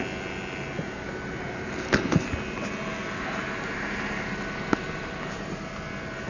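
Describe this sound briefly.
Steady machine hum of a workshop.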